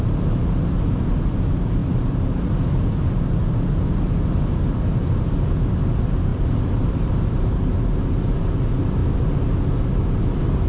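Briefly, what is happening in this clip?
Steady interior drone of a BMW X5 E70 3.0d cruising at about 180 km/h: its inline-six turbodiesel engine mixed with tyre and wind noise, heavy in the low end and unchanging throughout.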